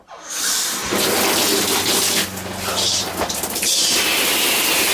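Water turned on at the shower valve and spraying from a new Oxygenics RV shower head, building up about a second in to a steady, strong rushing hiss, with a low hum underneath. The strong spray is the new head's much better water pressure.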